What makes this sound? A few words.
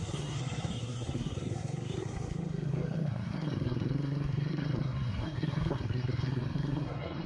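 motorcycle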